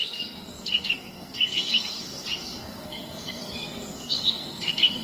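Birds chirping in woodland: clusters of short, high chirps that recur roughly once a second over a faint background hiss.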